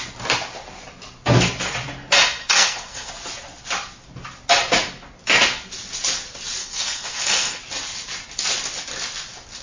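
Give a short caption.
A cardboard card box and a metal card tin handled on a glass counter: irregular clicks, knocks and taps.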